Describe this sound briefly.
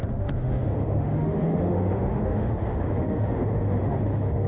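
Caterham Seven 360's four-cylinder Ford Duratec engine running hard at track speed, heard from the open cockpit with wind and road noise.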